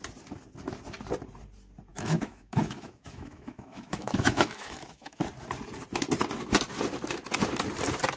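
Cardboard box and clear plastic packaging tray being handled and slid apart, with irregular crinkling, rustling and crackling of the plastic.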